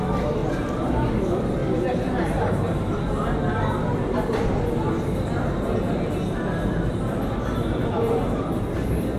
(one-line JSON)
{"title": "Khimki Sheremetyevo airport, Russia - Sheremetyevo airport part 2", "date": "2018-09-15 14:45:00", "description": "Continuation of the recording.", "latitude": "55.96", "longitude": "37.41", "altitude": "190", "timezone": "Europe/Moscow"}